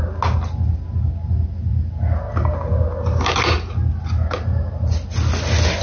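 Medicine bottles and packets being handled and put down: a few knocks and taps, the loudest a little past halfway, over a steady low hum.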